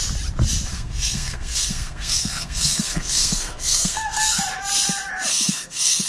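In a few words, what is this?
rooster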